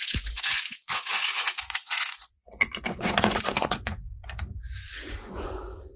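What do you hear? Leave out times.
Hollow plastic toy balls and capsule eggs clattering and knocking together as a hand rummages through them. The sound comes in dense runs of rapid clicks.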